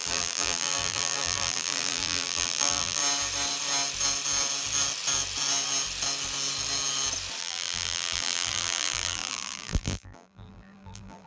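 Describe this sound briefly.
Angle grinder grinding the sheet metal of a car body panel, a loud steady grind with a high whine.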